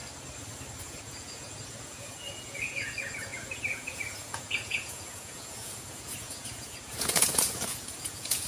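A bird's wings flapping in quick, loud flurries from about six and a half seconds in. Before that come a few short, high chirps.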